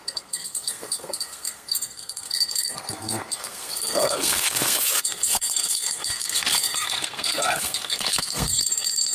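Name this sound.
rustling vegetation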